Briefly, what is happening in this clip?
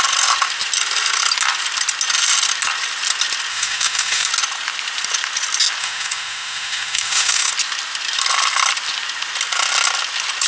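Irregular metallic clicks, ticks and rattles from small screws and tools being handled on the open sheet-metal chassis of a Denon AVR-2802 receiver during reassembly.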